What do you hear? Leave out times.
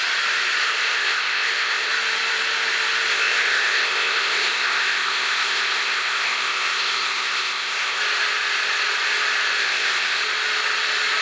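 Einhell RT-BS 75 belt sander, mounted in a stand as a bench sander, running steadily and loudly while a strip of wood is sanded on the belt.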